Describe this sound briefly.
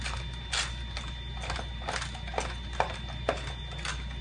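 Cube 3 filament cartridge's gear wheel clicking as it is turned by hand with a screwdriver to back jammed filament out of the tube.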